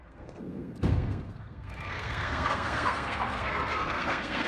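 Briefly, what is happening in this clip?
Small aircraft's engine noise swelling from faint to loud.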